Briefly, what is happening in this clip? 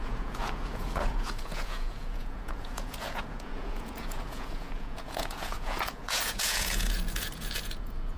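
Industrial sewing machine stitching leather boot uppers.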